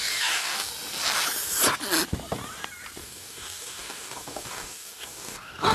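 Two people blowing up inflatable Socker Boppers boxing pillows by mouth: breathy puffs of air into the valves, loudest in the first two seconds and fainter after.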